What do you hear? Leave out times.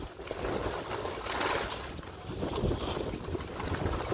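Wind buffeting the microphone of a skier moving downhill, with the swish of skis through fresh snow swelling and fading in waves with the turns.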